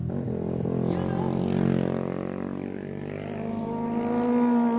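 Motorcycle engines running as bikes pass close through a bend, the engine note getting louder near the end as a sport bike comes through and accelerates.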